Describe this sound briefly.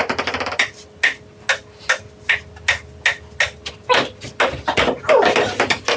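Table tennis ball clicking sharply off the paddles and table during a rally, the hits coming at an uneven pace with a couple of quick runs of rapid clicks.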